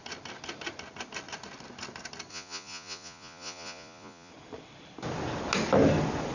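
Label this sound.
nuts on threaded rod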